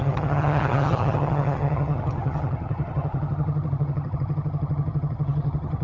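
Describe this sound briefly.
Yamaha R15's single-cylinder four-stroke engine running under way, heard from the rider's seat.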